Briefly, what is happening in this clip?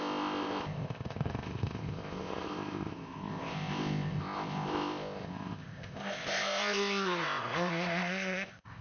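Dirt bike engines revving on a motocross track, their pitch repeatedly rising and falling as the throttle opens and closes, with abrupt changes in sound a couple of times.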